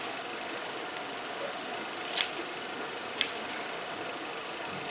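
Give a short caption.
Metal scissors snipping through the ends of a twist of afro-textured hair.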